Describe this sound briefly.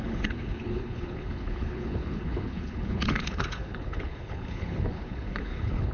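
Steady wind rush on the microphone and low road rumble from a bicycle riding along a city street. A few sharp clicks stand out.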